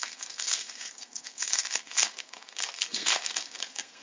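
Foil wrapper of a 2014 Bowman Chrome football card pack crinkling and tearing as it is ripped open and the stack of cards is pulled out: a dense, irregular crackle.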